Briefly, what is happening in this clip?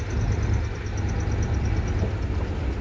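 Heavy diesel earthmoving machinery, dump trucks and a bulldozer, running under load.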